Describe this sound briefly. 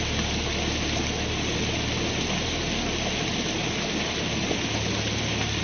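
Steady rushing, water-like noise with no distinct knocks or calls in it.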